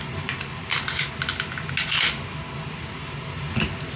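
Light clicks and clacks of a Glock pistol's parts being handled: scattered small clicks, a quick run of them, a louder sliding clack about two seconds in and another near the end.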